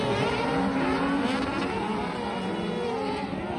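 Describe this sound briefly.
A pack of small open-wheel dirt-track racing buggies accelerating hard through a bend. Many engines rev over each other, rising and falling in pitch, and the sound fades a little as the field pulls away.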